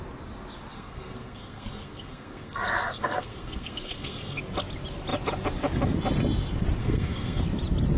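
Broody hen with chicks: one short, harsh hen cluck about three seconds in, then chicks peeping in short high notes, with a low rumbling noise growing louder in the second half.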